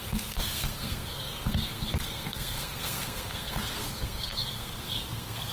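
Dull knocks and one sharp tap as long lengths of garage door weather strip are handled and shifted on a lawn, over a steady low hum, with faint chirps of birds or insects in the background.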